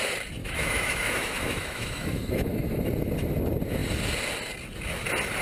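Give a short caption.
Wind buffeting the microphone and touring skis hissing over snow on a downhill run, the rush swelling and dropping in irregular surges.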